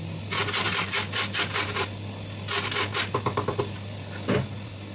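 Lemon being rubbed against a metal box grater to zest it: two runs of quick, rhythmic scraping strokes, about five a second. A single sharp knock near the end.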